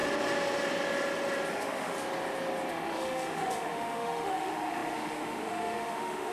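Berlin S-Bahn class 480 electric multiple unit heard from inside the passenger car while running. The electric traction drive gives several whining tones that glide slowly, mostly falling in pitch, over the steady rumble of the wheels on the rails.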